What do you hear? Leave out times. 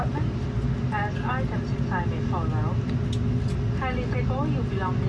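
Steady low rumble of an Airbus A330 cabin on the ground after landing, with a cabin PA announcement in a language other than English running over it.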